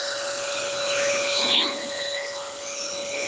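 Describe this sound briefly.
BigBoi BlowR Buddi handheld car dryer running at full speed, a steady motor whine over a loud rush of air as it blasts water off a wet car hood. The air noise swells and dips a little as the nozzle moves over the surface.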